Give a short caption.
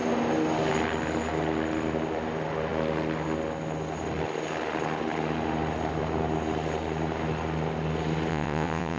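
Eurocopter Tiger ARH attack helicopter flying low past, a steady drone of rotor and twin turboshaft engines with a thin high turbine whine over it.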